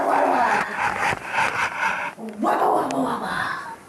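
Wordless vocal sounds in two drawn-out stretches, the first about two seconds long and the second shorter after a brief break.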